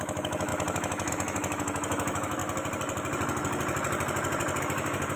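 A small engine running steadily with a rapid, even chugging.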